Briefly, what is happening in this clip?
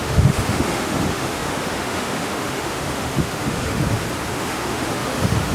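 Steady rush of seawater churning along the side of a moving cruise ship's hull, with wind now and then buffeting the microphone in low rumbling gusts.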